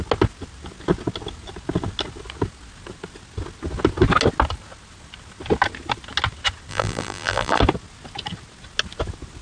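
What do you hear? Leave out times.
Irregular clicks, taps and knocks as plastic electric-kettle parts and a screwdriver are handled, set down and fitted together on a tabletop.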